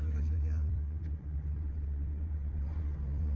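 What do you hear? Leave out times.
Road and engine noise of a moving car heard from inside the cabin.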